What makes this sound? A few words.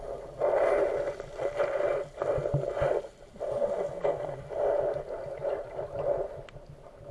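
underwater water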